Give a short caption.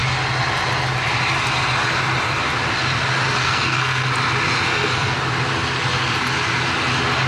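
ATR 72 turboprop's propellers and engines running loudly on the runway, a steady drone with a strong held low hum.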